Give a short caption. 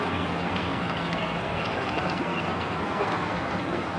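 Steady low drone of a passing container ship's diesel engine over wind and water noise.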